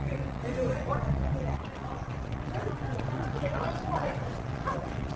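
Several people's voices calling out over a steady low rumble of traffic from the elevated road overhead.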